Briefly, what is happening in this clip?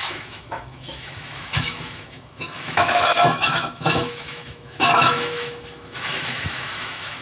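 Spilled grain being swept across a stone floor with a small hand brush: irregular scratchy brush strokes with the grain rattling and clicking.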